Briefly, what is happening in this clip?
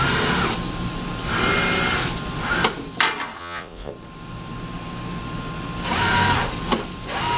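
Six-axis robot arm's servo motors whirring in short stretches as the arm moves, over a steady electrical hum with a thin high whine.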